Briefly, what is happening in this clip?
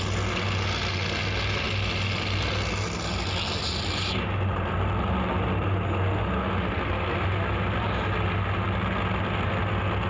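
Alcohol-burning drag car engines running at the starting line, a steady deep rumble.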